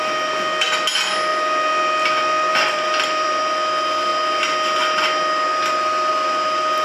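A few scattered metallic taps and scrapes on a freshly welded thin steel plate, over a steady high whine.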